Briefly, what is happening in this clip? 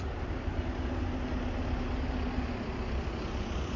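A motor vehicle drives past on a city street.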